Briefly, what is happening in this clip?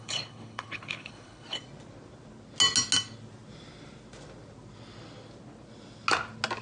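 Kitchen clatter: scattered clinks and knocks of utensils and containers on the counter and glass mixing bowl.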